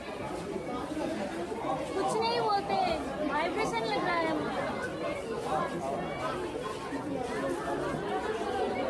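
Background chatter of several people talking at once, with nearer voices standing out about two and a half to four and a half seconds in.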